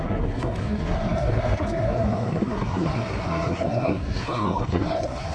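Wind buffeting a helmet-mounted camera's microphone as a BMX bike races along the dirt track, a steady rumbling rush. Through it, a race announcer's voice comes over the public-address system.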